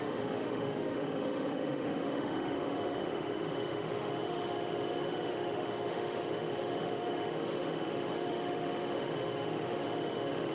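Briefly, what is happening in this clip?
Steady drone of factory machinery.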